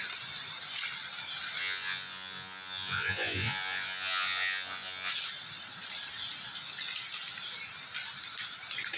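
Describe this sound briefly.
Steady high-pitched drone of forest insects.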